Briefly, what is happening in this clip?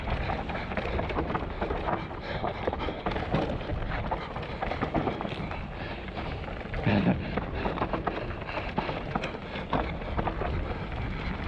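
Mountain bike descending a rough, rocky trail: tyres rumbling over rock and dirt, with constant clattering rattles from the bike as it is shaken over the rocks.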